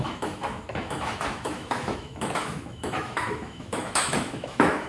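Table tennis rally: the celluloid ball clicks back and forth between the rubber paddles and the table in a quick, uneven run of sharp ticks. The loudest two come near the end, with hard forehand strikes.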